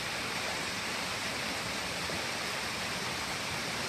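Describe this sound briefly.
Waterfall pouring steadily into a pool, a continuous rush of falling water.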